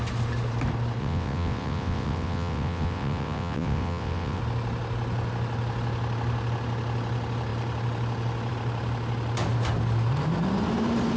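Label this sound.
garbage truck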